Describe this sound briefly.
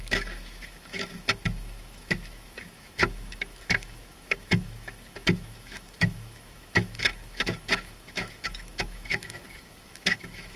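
Shovel working among broken ice in a hole cut in lake ice.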